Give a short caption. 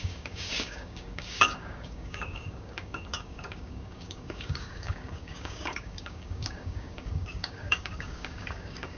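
Scattered light clicks, knocks and clinks in a quiet room.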